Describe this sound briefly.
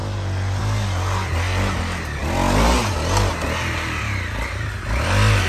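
Honda CRF trail bike's single-cylinder engine revved hard under load on a steep, muddy climb.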